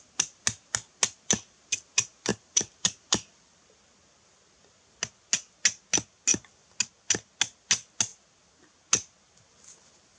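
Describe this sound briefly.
A wooden baton knocking on the back of a hatchet set into a small log, splitting firewood by batoning.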